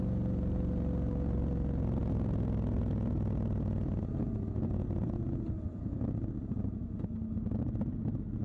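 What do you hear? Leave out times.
Triumph Scrambler 1200 XC's 1200 cc parallel-twin engine running as the motorcycle slows.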